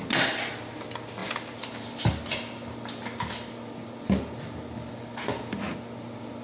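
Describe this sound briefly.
Bosch cordless drill boring shelf-pin holes through a drilling template's metal guide bushings into a chipboard panel.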